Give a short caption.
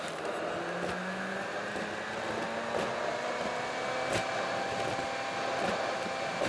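A VAZ-21093's carburetted four-cylinder engine running under way, heard from inside the cabin.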